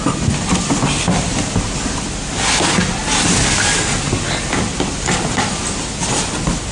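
A cardboard sleeve being slid off a hard plastic tool case, with handling knocks and scraping rustles, the loudest scrapes about two to three seconds in.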